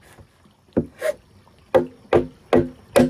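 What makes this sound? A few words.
bamboo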